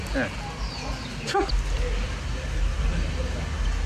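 Outdoor background with a low rumble, a brief voice-like sound near the start and one short, sharp cry about one and a half seconds in.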